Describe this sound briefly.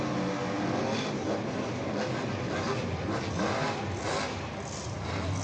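Two monster trucks' supercharged V8 engines revving hard as they race side by side. The pitch climbs and falls with each burst of throttle.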